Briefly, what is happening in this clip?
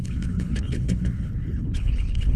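Baitcasting reel (Shimano Calcutta Conquest BFS) being wound in with a fish on.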